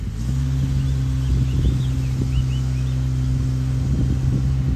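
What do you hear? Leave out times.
Heavy diesel lorry engines running steadily as a low hum, their pitch stepping up and down several times as engine speed changes, with a few brief louder bursts of noise.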